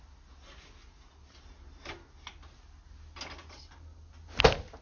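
Cups and a glass handled on a wire dish rack over a stainless steel sink: a few light clinks, then one louder knock near the end, over a low steady hum.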